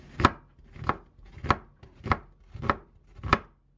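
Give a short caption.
Chef's knife cutting vegetables on a wooden cutting board.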